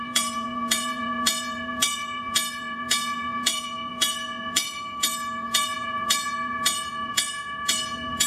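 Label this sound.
crossing bell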